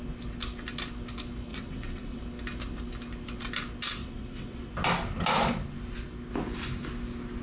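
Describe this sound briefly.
Hand-tool work on the carburetor fittings of a 70cc ATV: scattered small metallic clicks and clinks as hoses, clamps and small bolts are worked loose.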